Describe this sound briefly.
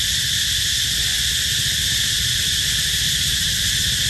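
Steady high-pitched drone of a chorus of insects, unbroken throughout, over a low motorcycle engine rumble.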